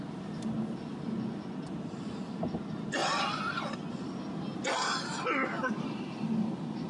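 Steady low rumble of a car's cabin while driving, with a person clearing their throat once, loudly, about three seconds in.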